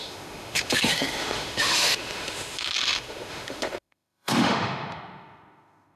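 Knocks and clicks of a W.C. Scott & Son 14-gauge percussion double-barrel shotgun being loaded at the muzzle. Then, about four seconds in, a single loud shotgun blast whose echo fades away over about a second and a half.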